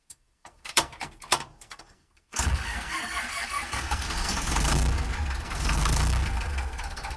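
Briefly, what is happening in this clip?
Ursus C-360 tractor's four-cylinder diesel engine being started: a few knocks and short bursts of noise.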